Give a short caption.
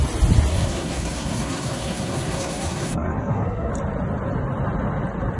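Heavy rain pouring down and splashing on wet paving and roof tiles, a steady downpour hiss.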